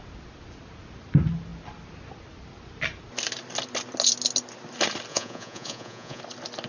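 A single hard knock about a second in, something set down on the table, with a short ring. Then paper sounds: books handled and pages flipped, with many small clicks and rustles.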